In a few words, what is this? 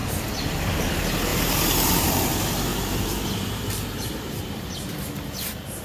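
motorcycle engine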